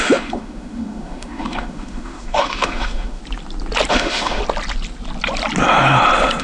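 Water splashing and sloshing as a hooked carp thrashes at the surface and is scooped into a landing net, in small irregular splashes with a louder burst about six seconds in.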